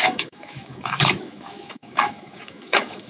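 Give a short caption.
Sheet of paper being folded and creased by hand for origami.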